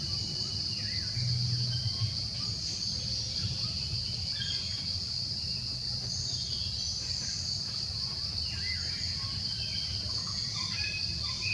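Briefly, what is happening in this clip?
Forest ambience: a continuous high, steady insect drone, with scattered short bird chirps and a low steady rumble underneath.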